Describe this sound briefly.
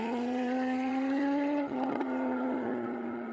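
1000cc sport motorcycle engine revving hard under acceleration.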